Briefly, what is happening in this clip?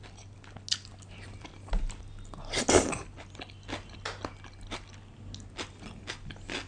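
Close-miked chewing of saucy stir-fried udon noodles eaten by hand: a steady run of short wet mouth clicks and smacks.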